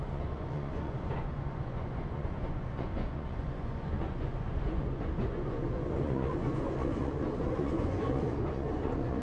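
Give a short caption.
Hakone Tozan Railway electric train running, heard from inside the carriage: a steady rumble of wheels on rails with some clickety-clack. A few short steady hums come and go along the way.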